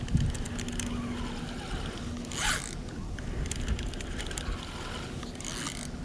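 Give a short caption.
Spinning reel being cranked: its gears whir and tick as line winds onto the spool.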